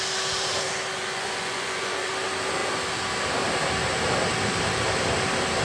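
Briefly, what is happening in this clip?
Vacuum cleaner running steadily: an even rush of air with a constant motor hum.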